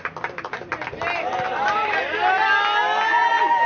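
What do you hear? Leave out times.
A small group clapping hands in quick, uneven claps.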